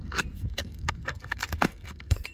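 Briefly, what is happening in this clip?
A flat bar and fingers prying under an asphalt shingle and the rubber pipe boot flange, breaking the seal strip to get at a roofing nail.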